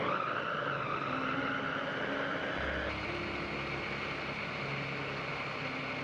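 Electric mini food chopper running loudly as it grinds shallots, garlic and chilies with water into a paste. Its whine shifts higher about three seconds in, and the motor winds down with a falling pitch shortly before the end.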